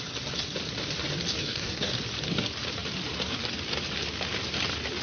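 Water overflowing from a rooftop plastic water tank (tinaco) and spattering down a brick wall: a steady hiss of many small splashes. The tank is overfilling and spilling to waste.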